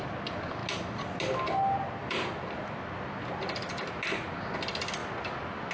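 Hand ratchet and torque wrench tightening the bracket screws to 20 foot-pounds: runs of fast pawl clicking, with sharper single clicks about two seconds in and again about four seconds in.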